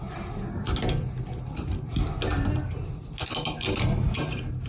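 A metal pick scraping and clicking inside the bore of an old brass Delta shower valve body, in irregular scratches and taps.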